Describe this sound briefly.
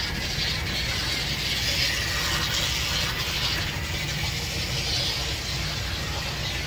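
Gem model diesel switcher running around a track loop: its small electric motor and gears whirr, with wheels clattering on the rails.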